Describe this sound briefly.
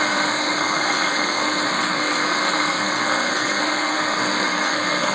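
Bee vacuum running steadily, sucking bees from a swarm cluster: an even rush of air with a constant tone in it.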